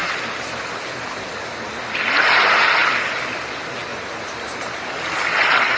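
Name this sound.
ocean waves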